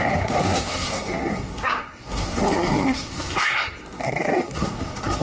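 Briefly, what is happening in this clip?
Six-week-old bulldog puppies barking and yelping in play.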